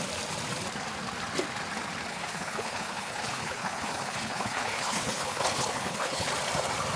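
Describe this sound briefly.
Water pouring out of a large metal pot and rushing over stone, a steady loud splashing wash. Its character shifts abruptly several times.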